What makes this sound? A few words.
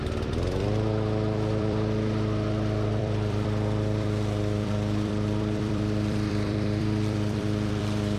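lawn mower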